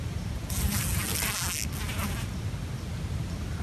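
Cicada killer wasps buzzing briefly, a rough, hissy buzz lasting about a second that starts just under a second in and trails off soon after.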